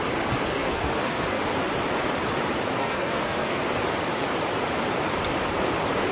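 Steady rushing of tidal rapids: a strong ebb-tide current pouring through a narrow channel, breaking into standing waves and white water.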